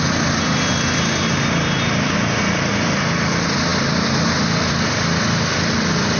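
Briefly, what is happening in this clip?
Asphalt paver's diesel engine running steadily at an even speed, a constant drone that doesn't rise or fall.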